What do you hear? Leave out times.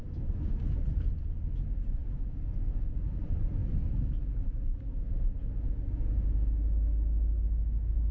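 Steady rumble of a moving city bus, engine and road noise heard from inside the cabin.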